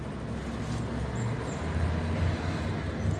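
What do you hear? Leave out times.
Distant approaching diesel freight locomotive.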